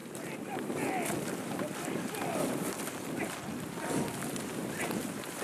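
Several voices shouting to a rowing crew as it passes, short calls overlapping one another, over a steady rushing noise.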